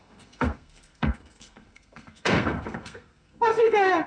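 Three sharp knocks about two-thirds of a second apart, then a louder bang that rings on briefly. Near the end a voice cries out.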